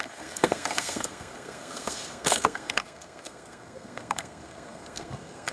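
Handling noise: scattered light clicks, taps and short rustles as the camera is carried in close and the scooter's opened plastic handlebar switch housing is handled, with a last click about four and a half seconds in.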